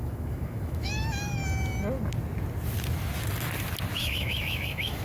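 A cat meows once, about half a second in: a single drawn-out meow lasting about a second that ends with a quick drop in pitch. A steady low rumble runs underneath, and a brief warbling high sound comes about three and a half seconds in.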